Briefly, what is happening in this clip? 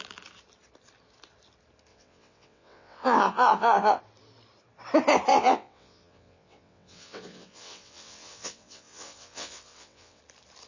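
Close-miked eating sounds.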